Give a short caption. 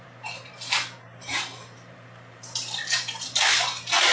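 Foil wrapper of a Topps Chrome trading-card pack crinkling and tearing as it is ripped open by hand: a few short rustles.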